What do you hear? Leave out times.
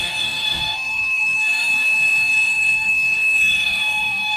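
Narrow-gauge steam locomotive 764.431 running, with a steady hiss of escaping steam and occasional knocks.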